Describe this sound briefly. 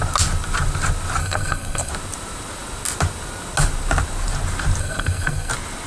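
Irregular light clicks and scrapes of a small screwdriver undoing the keyboard screws on a Dell Latitude D820 laptop, with hands knocking against the keys.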